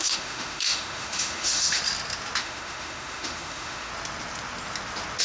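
Daisy Red Ryder spring-powered BB gun firing one shot, a sharp report about five seconds in, after a couple of small clicks from handling the gun.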